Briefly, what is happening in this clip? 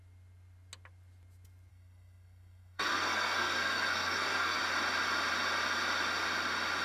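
A low steady hum throughout.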